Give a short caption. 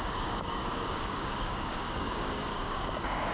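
Steady roar of Gullfoss, a large waterfall, rushing water with no break.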